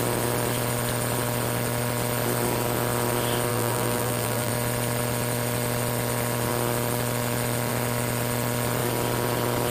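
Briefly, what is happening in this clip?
Steady electrical hum, one unchanging pitch with overtones, with a few faint scattered ticks.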